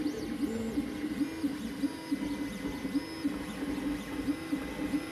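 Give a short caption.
Creality CR-X 3D printer printing, its stepper motors singing in short steady tones that jump in pitch again and again as the print head moves, over a faint steady hum.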